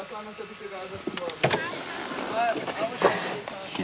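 Low, indistinct voices inside a car, with two sharp clicks about one and a half seconds in and again near three and a quarter seconds.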